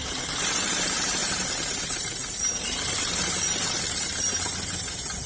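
Sewing machine running steadily, stitching through the dress fabric around the neckline.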